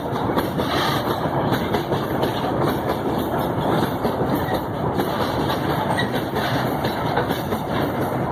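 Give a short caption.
Freight train of open iron-ore wagons rolling past at close range: a steady rumble of steel wheels on the rails with a continual clatter of wheel clicks.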